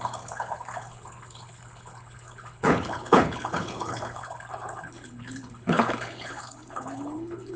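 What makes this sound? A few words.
rain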